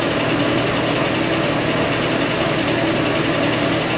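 A steady machine hum with hiss, unchanging throughout.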